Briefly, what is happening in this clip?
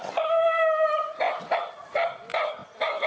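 A dog barking.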